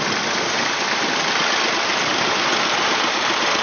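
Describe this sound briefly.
Engines of a procession of vintage tractors, red Massey Fergusons and blue Fordson Majors, running at low road speed as they drive past one after another, each swelling as it comes close.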